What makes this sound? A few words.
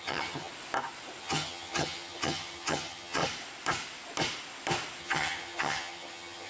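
tool strikes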